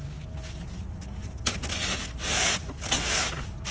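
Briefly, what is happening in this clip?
Plastic leaf rake scraping damp leaves across a concrete sidewalk in repeated, irregular strokes, with a shovel scraping leaves up off the pavement.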